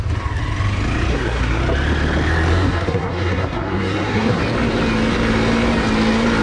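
Motorcycle engine running hard, carrying a single rider up an off-road slope; a steady engine note with its pitch shifting a couple of times.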